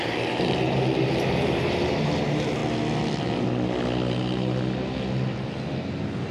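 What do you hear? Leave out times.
Moriwaki 250 racing motorcycle engine lapping the circuit, its revs rising and falling again and again through gear changes and corners.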